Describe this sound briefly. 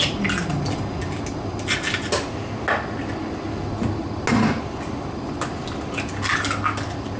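Eggs being cracked one after another on the rim of a stainless steel mixing bowl: a few sharp knocks.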